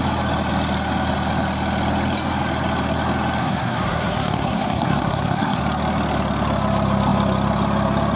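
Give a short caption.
Engine of a crawler-track rotary tiller running steadily under load as it tills a dry field.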